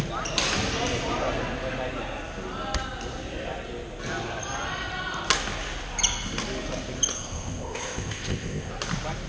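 Badminton rally: sharp, irregularly spaced cracks of rackets striking a shuttlecock, with short shoe squeaks on the court floor, echoing in a large hall over a steady background of voices from nearby courts.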